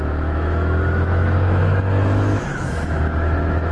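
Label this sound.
motorcycle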